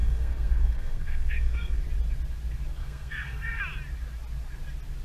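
Wind buffeting the microphone, strongest at first and easing off, with geese honking: a few short calls about one and a half seconds in, then a burst of overlapping honks from several birds around three and a half seconds.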